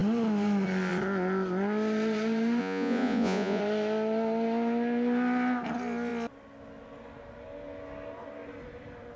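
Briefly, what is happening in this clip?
Peugeot 208 VTi R2 rally car's 1.6-litre naturally aspirated four-cylinder engine revving hard at full throttle, its pitch climbing and dropping again and again through gear changes and lifts.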